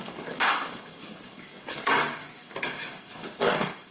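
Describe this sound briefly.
Kittens playing with a small toy on a hardwood floor: scattered knocks, scuffs and clatters.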